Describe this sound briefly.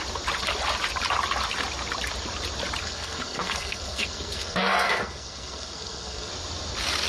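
River water sloshing and trickling as a metal pot and tray are dipped and emptied to rinse snails, with a few short louder splashes and pours.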